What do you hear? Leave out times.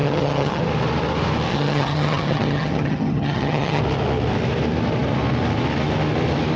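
Several racing quad ATV engines running hard together, their pitches rising and falling as the quads go around the dirt track.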